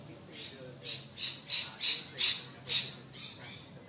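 A bird squawking: a run of about eight short, harsh calls, roughly three a second, loudest in the middle and fading near the end.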